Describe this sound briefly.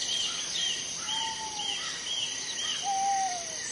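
Tropical forest ambience: a steady high insect whine and regularly pulsing insect chirps under constant bird twittering. A short falling call.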